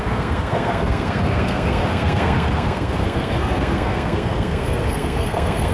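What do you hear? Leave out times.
Wind buffeting the microphone over the steady rumble of car traffic crossing the bridge's roadway.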